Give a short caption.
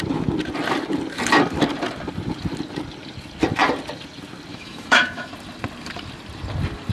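Wood fire crackling in the firebox of a metal barrel stove, with three louder sharp knocks as the burning logs are pushed in.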